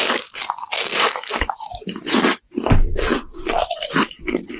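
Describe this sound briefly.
Chewing and crunching of deep-fried sandwich bread (fried Lunch Pack), a steady run of crisp crackles.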